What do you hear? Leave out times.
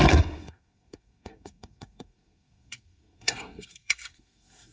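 Camp-kitchen handling sounds.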